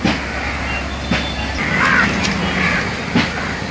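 Harsh bird calls, twice around the middle, with a few short sharp clicks scattered through.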